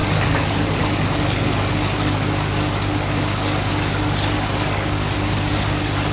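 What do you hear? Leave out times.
Water splashing and bubbling in a crowded koi holding tank, over a steady low hum.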